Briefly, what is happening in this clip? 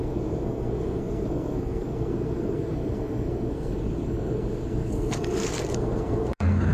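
Steady engine and road noise heard from inside a tour bus on the move.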